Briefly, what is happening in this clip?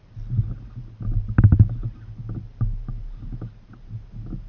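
Water sloshing against a kayak hull, with irregular knocks and clicks from handling the rod and reel while fighting a hooked fish.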